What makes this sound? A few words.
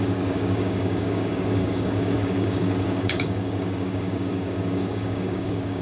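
induction cooktop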